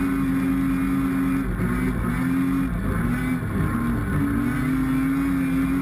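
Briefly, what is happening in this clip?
Polaris snowmobile engine running hard at high revs, its pitch dropping and swinging back up many times as the throttle is eased and reapplied.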